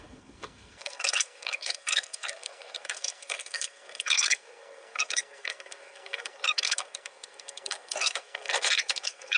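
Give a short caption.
Steel blade being fitted around the wheels of a Vevor portable metal-cutting bandsaw, making irregular light clicks, ticks and small scrapes as the flexing band is handled against the wheels and housing.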